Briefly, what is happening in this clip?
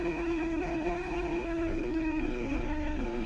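Suzuki sport motorcycle's engine running at high, steady revs at speed, heard from on board.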